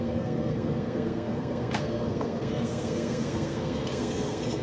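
Aerosol can of gloss black spray paint hissing in two bursts in the second half, over a steady mechanical hum. A single click comes about two seconds in.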